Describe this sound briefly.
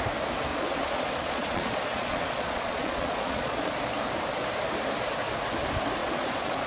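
Stone water fountain: water falling and splashing in a steady, even rush.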